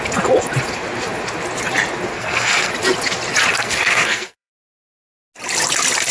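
Water in a hydro-dipping tank lapping and splashing softly as a bicycle frame is pushed and swirled through the floating paint film. The sound drops out completely for about a second, then comes back louder as the frame is lifted out and water runs off it.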